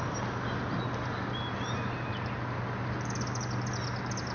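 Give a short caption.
Outdoor ambience of songbirds chirping in short high calls.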